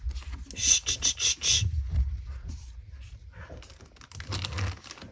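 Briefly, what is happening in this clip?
Paper rustling and crinkling as journal pages and paper pieces are handled and slid into place.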